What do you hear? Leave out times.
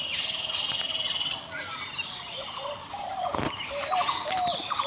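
Morning bird chorus of several birds calling at once: runs of high notes falling in pitch, short runs of lower calls, and brief held high notes, over a steady high hiss.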